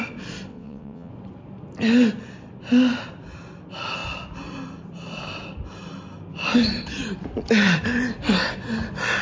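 A man gasping and breathing hard in short, frightened bursts, some with a brief voiced whimper; the breaths come thick and fast in the last few seconds.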